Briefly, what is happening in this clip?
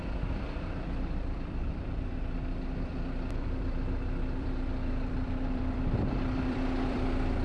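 Caterpillar 319D L excavator's diesel engine running steadily at idle, with a steady hum through much of it.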